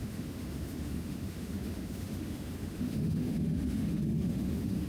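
Heavy rain pouring steadily, with a low roll of thunder that swells about three seconds in.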